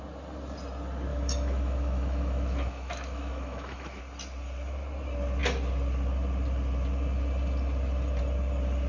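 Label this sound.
excavator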